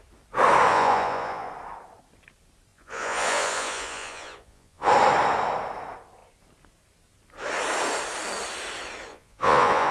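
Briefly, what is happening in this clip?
A man breathing slowly and deeply in and out, about four full breaths, each breath a long rush of air.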